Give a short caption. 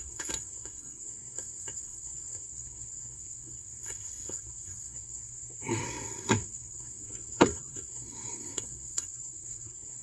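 Crickets trilling in a faint, steady, high-pitched chorus, broken by a few scattered sharp clicks and taps as a small screwdriver pries at a wiring grommet and plastic parts.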